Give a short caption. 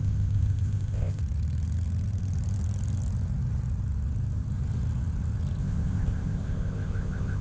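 Many motorcycles riding past in a slow parade: a continuous low rumble of engines.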